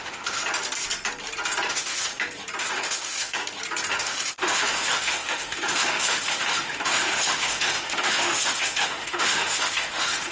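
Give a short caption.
Amplified styrofoam rubbing and scraping: a foam block on a wire rod dragged against a large foam disc, making a dense, continuous crackling, squeaking and rattling texture.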